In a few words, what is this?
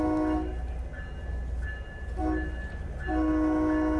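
train horn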